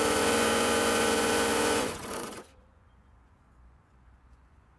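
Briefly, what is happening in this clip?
1995 Powr Kraft push mower's Briggs & Stratton engine running steadily with a strong buzz, which the owner cannot explain and wonders may be a bent crankshaft.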